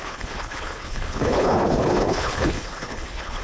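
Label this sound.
skis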